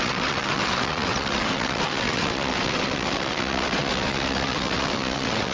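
Double-decker bus driving slowly, its engine running steadily under a wash of road and traffic noise, cutting off abruptly at the end.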